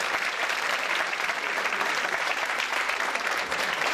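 Steady applause from a theatre audience, with the cast on stage clapping along.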